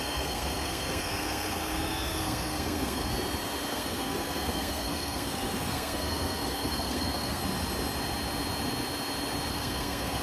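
Hougen HMD904 magnetic drill running under load, its motor whining steadily as the annular cutter bores through metal and throws off curled chips. The whine shifts slightly in pitch about two and a half seconds in.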